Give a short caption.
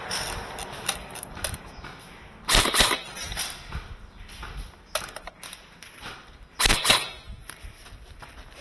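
Airsoft gun fired in three short, rapid bursts of several shots each.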